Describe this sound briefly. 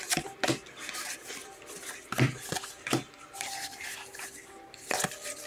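A stack of football trading cards flipped through by hand: faint, scattered taps and slides of card against card, with a few sharper clicks.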